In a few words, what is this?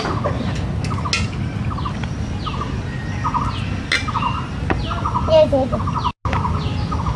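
bird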